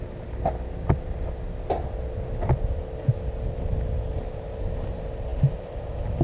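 Scattered dull thumps and clicks, roughly one every second or so, over a steady hum.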